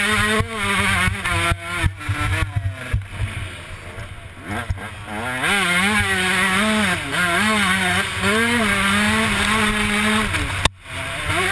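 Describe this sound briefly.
Motocross bike engine heard from the rider's helmet camera, revving up and backing off again and again as the throttle is worked around the track, over a steady rush of wind on the microphone.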